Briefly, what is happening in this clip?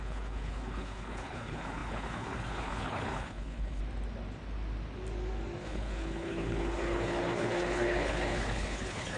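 Motor traffic: a steady low rumble.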